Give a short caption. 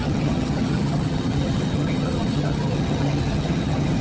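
Steady cabin roar of a Boeing 757-200 descending on approach, heard from inside the cabin beside the wing, with the thin high whine of its Rolls-Royce RB211 turbofan engine drifting slightly in pitch over the low rumble.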